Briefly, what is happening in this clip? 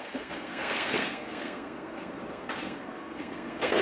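Household handling sounds.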